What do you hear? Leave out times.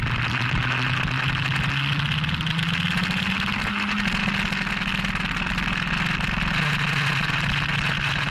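Onboard sound of a Suzuki GS1200SS's inline-four engine under way on track, its pitch climbing slowly and easing back a few times, under a loud steady rush of wind over the bike.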